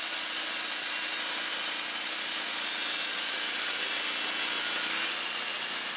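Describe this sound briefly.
Wood-Mizer LT15 band sawmill cutting through a maple log: the engine runs under load while the band blade hisses steadily through the wood.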